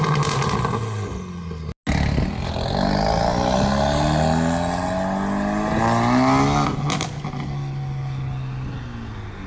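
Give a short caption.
Ford Focus RS's turbocharged 2.3-litre four-cylinder through a straight-piped ETS exhaust with no cats, resonators or mufflers.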